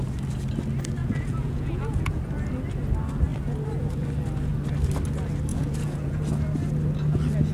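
Horses moving close by on a sand arena: soft hoofbeats with scattered light clicks, over a steady low hum and faint distant voices.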